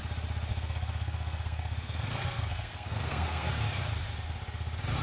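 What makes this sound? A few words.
motorcycle engine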